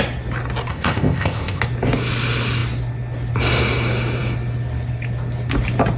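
Small plastic and metal clicks and taps from an opened iPhone being handled, as connectors are pressed home and the screen is closed down onto the frame. Two short rushing, rubbing noises come about two and a half and three and a half seconds in.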